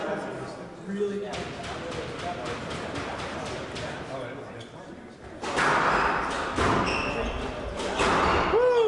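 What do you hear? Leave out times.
A squash rally: the ball is struck by rackets and smacks off the walls of a glass-backed court in a run of sharp knocks, with shoes squeaking on the wooden floor.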